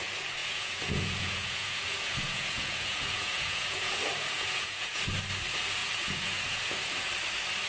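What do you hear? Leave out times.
Onion, tomato and spice masala sizzling hard in hot oil in a metal kadai.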